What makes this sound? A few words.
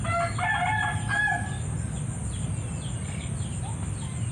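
rooster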